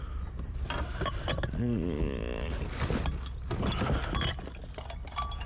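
Glass light-fixture globes clinking and knocking against each other as they are handled, with repeated chinks and brief ringing.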